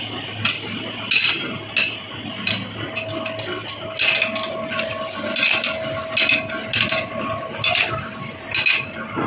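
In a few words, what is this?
metal tools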